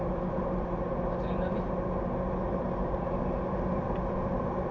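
Steady driving noise of a car on the road: engine hum and tyre noise at an even level, with no sudden events.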